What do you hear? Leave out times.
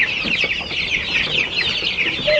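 A flock of baby chicks and goslings peeping continuously, many high, rapid chirps overlapping, with a few lower calls now and then.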